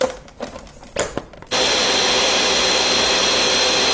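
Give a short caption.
A few knocks and clinks at the blender jar.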